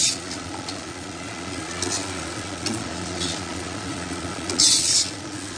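A metal spoon stirring and scraping chicken pieces around a karhai (wok) over steady sizzling of hot ghee and butter. A few sharp scrapes stand out, the loudest at the start and about five seconds in.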